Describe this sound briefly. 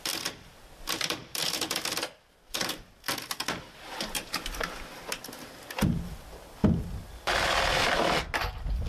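Cordless drill-driver running in short bursts as screws go into the wood, mixed with knocks and clatter of carpentry work. The sound changes abruptly several times, between short clips.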